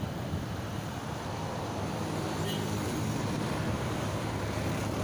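Riding a motorcycle in city traffic: a steady rush of wind and road noise, with a low engine hum that grows stronger from about one and a half seconds in.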